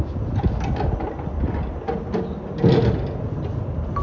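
Heavy wooden door creaking and clunking as it is pushed, with scattered clicks and a louder clatter about three seconds in.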